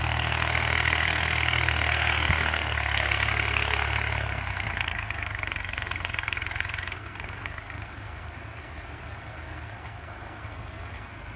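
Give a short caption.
Diesel farm tractor engine running steadily while pulling a cultivator through the soil.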